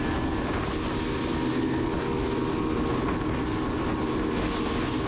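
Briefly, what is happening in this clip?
Motorboat engine running steadily at speed, with water rushing past the hull and wind on the microphone.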